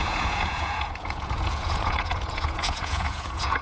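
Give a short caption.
Wind buffeting the camera's microphone over the rumble and rattle of a Kellys Splash mountain bike's tyres and frame on a fast descent down a rough dirt trail.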